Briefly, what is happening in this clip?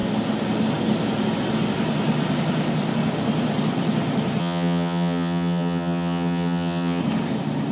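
Wright Eclipse Urban Volvo bus heard from inside the cabin while driving: the diesel engine runs steadily under a loud, hissing rush from the engine cooling fan.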